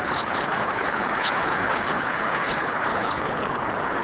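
Steady rush of airflow over the microphone of a camera riding on a ParkZone Radian RC glider in flight, with a few faint ticks.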